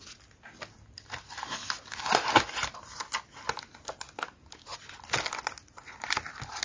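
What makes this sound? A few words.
book pages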